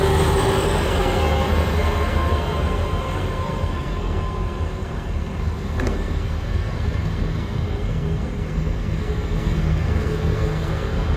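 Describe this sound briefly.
GWR Class 800 train pulling away at low speed past the listener.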